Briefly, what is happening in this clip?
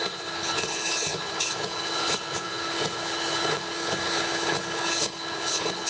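Dremel rotary tool running with a steady whine, its cut-off wheel grinding into a small brass pipe with an uneven gritty scraping as the pipe is cut to length.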